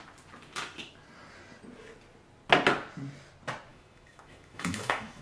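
Eating sounds close to the microphone while working on boiled shellfish: several sharp clicks and cracks, the loudest about three seconds in.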